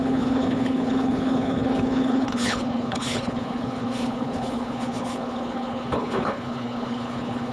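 Steel tool post handled and wiped with a cloth: short rubbing and scraping noises about two and a half seconds in and again about six seconds in, over a steady hum.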